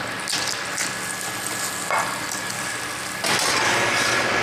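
A few light utensil clicks, then from about three and a half seconds in a loud, steady sizzling hiss of food cooking.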